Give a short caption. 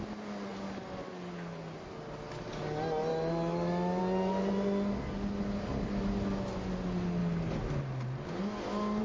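Car engine fitted with a Ronin supercharger kit running 9.7 psi of boost, heard from inside the cabin while driving.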